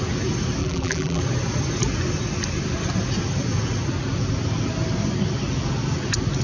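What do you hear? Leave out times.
Steady low rumble of motor traffic.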